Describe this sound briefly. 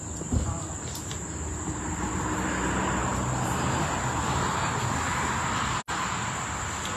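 Insects droning outdoors in a steady high even tone.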